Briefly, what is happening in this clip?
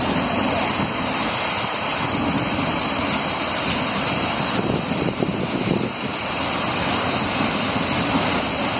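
Fire hose nozzles spraying water: a steady rushing hiss.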